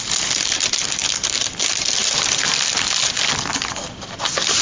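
A glassine paper bag and journal pages crinkling and rustling as they are handled, a dense run of crackles with a short lull about two-thirds through.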